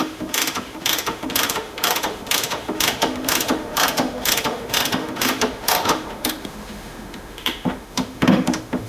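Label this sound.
ratcheting screwdriver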